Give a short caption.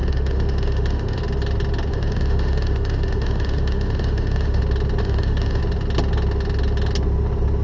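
Jabiru J170's four-cylinder Jabiru 2200 engine and propeller running at low taxi power, heard from inside the cockpit.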